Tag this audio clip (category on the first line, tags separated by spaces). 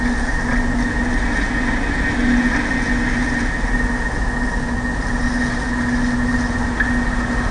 Soundscapes > Nature
field-recording weather-data alice-holt-forest Dendrophone sound-installation modified-soundscape soundscape data-to-sound phenological-recording nature artistic-intervention raspberry-pi natural-soundscape